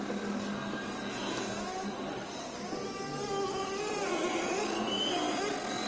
Lyon, Passage de l'Argue, Larseneur Orchestra